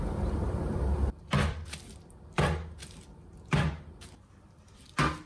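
Four sharp knocks about a second apart: a foil-wrapped cake pan full of sponge batter tapped down on a wooden counter to knock the air bubbles out of the batter.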